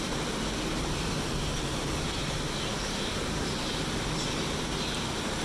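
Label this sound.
background noise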